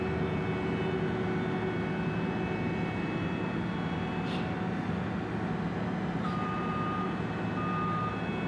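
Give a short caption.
Asphalt paver's diesel engine running steadily while laying asphalt.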